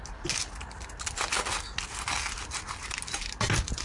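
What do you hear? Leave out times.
Crisp baked puff pastry crackling and crunching as it is sawn with a serrated knife and pulled apart by hand, in many small irregular crackles.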